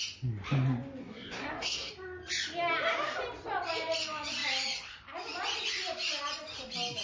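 Macaws squawking, loud calls repeated one after another.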